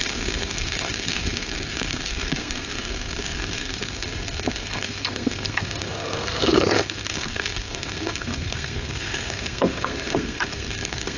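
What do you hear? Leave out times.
Food sizzling on a charcoal grill, a steady frying hiss broken by a few sharp clicks and a brief louder swell.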